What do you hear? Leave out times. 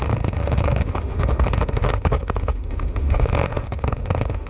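Honda Pioneer 500 side-by-side's single-cylinder engine running steadily while driving over a bumpy dirt trail, heard from on board. A heavy, continuous low rumble of wind on the microphone and tyres on dirt lies over the engine.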